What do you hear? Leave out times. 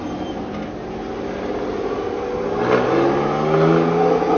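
Sports car engine pulling away, its revs rising and falling in pulls.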